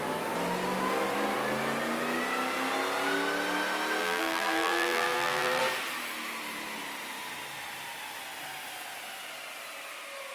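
Supercharged V8 at full throttle on a chassis dyno, revving up steadily for about six seconds to around 5,500 rpm, where the belt is slipping badly. The throttle then closes suddenly and the engine winds down with a slowly falling pitch.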